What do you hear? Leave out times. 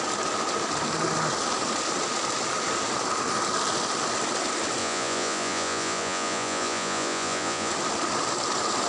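Shallow stream rushing and splashing over rocks, a steady loud wash of water noise, with a thin steady high tone above it.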